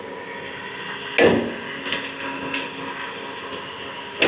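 Click-type torque wrench on a duct coupling nut of an A320 CFM56-5B bleed valve. There is one sharp metallic click about one and a half seconds in, with a short ring, then a few faint ticks and another click near the end.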